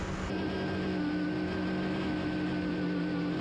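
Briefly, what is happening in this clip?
Supercharged engine with an injector-hatted blower through the hood, held at high, steady revs under load during a burnout.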